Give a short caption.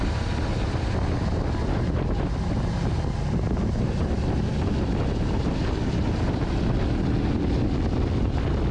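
Wind buffeting the GoPro's built-in microphone at road speed on a BMW R18 motorcycle, a steady low rumble with the bike's 1800 cc boxer twin engine faint beneath it.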